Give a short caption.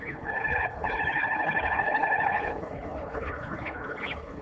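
Small birds chirping.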